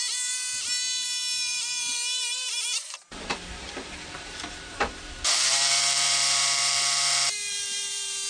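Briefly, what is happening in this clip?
Electric jigsaw running and cutting pine board, its motor whining at a steady pitch. The pitch and noise change abruptly several times along the way.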